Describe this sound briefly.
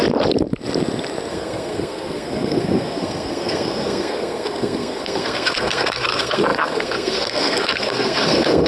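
Breaking surf and water sloshing against a sea kayak's hull as it is paddled through the waves.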